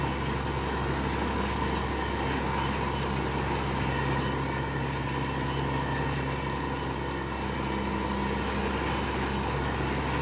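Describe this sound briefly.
Borewell drilling rig running steadily under load, its engine and compressor driving the drill while air-lifted water gushes out of the borehole.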